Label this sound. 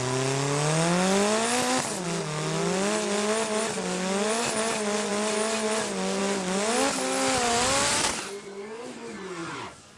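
car engine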